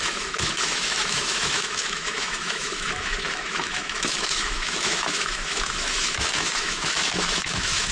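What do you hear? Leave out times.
Dry fallen leaves crunching underfoot and dead branches rustling and knocking together as they are gathered and dropped onto a firewood pile: an uneven run of crackles with sharp knocks now and then.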